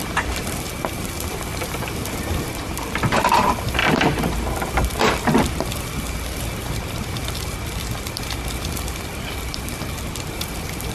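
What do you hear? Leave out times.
Wood campfire burning in a steel fire ring, crackling over a steady hiss.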